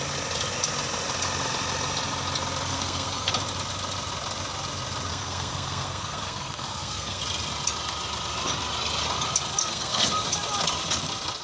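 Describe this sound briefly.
Sonalika DI 35 tractor's diesel engine running steadily under load as it pulls a loaded trailer through mud, with a continuous clatter.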